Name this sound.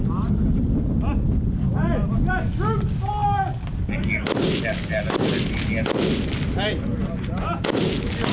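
gunfire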